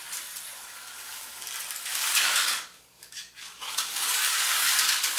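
Tyco 440-X2 HO slot car running on plastic track, a hissy electric whir with light clicks from its motor and pickup shoes. It dies away for about a second just past the middle, then picks up again, louder and steady. The freshly oiled motor is being run in.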